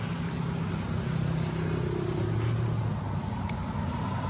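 A motor engine running steadily nearby: a loud, even low hum, like road traffic or an idling vehicle.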